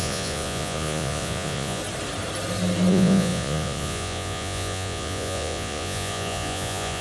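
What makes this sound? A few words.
lathe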